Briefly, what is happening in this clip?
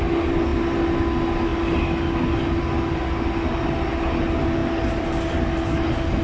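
Running sound of a JR East E531 series electric train heard from inside the car: a steady rumble of wheels on rail under a continuous motor whine whose pitch slowly falls.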